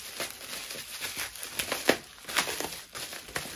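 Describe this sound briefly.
Packing material in a parcel crinkling and rustling as it is opened and unpacked by hand, in short irregular crackles.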